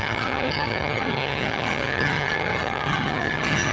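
Basketball dribbled on a hardwood gym floor, with a few bounces in the second half, over the chatter of spectators.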